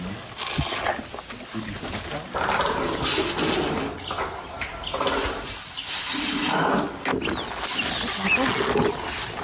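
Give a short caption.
Elephant calf suckling milk from a bottle.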